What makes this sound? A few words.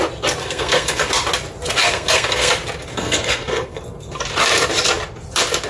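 plastic film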